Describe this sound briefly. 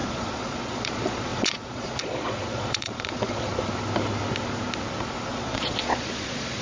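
Steady low hum of room tone with scattered clicks and knocks from handling, and a few sharp clicks.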